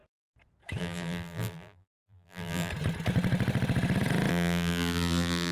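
Engine running in two short bursts of firing pulses, each cut off by silence. Then it runs again and revs up, its pulses merging into a rising drone that is held near the end.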